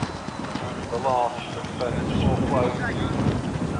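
A horse galloping on turf, its hooves thudding irregularly, with wind on the microphone.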